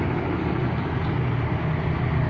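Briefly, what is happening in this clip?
Road traffic going by.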